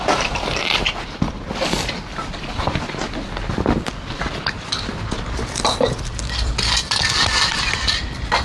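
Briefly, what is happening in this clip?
Scattered light clicks and knocks from small objects being handled.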